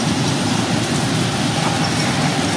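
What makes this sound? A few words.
ambient noise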